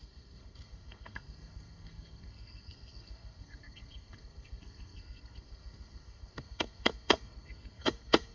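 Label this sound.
hand tool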